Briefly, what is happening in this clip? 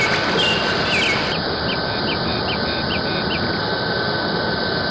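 Nature soundscape of small birds chirping rapidly over a steady rush of running water.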